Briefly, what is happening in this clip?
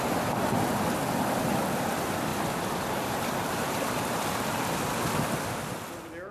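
Water running in a stone-basin fountain, a loud steady rush.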